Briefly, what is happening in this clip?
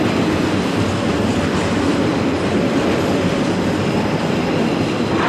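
Double-stack container train's well cars rolling steadily past close by: a loud, continuous rumble of steel wheels on rail with clicks over the rail joints and thin, steady high-pitched wheel squeal.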